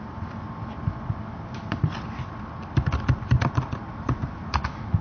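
Computer keyboard typing: two keystrokes about two seconds in, then an uneven run of about ten keystrokes as a short username is typed.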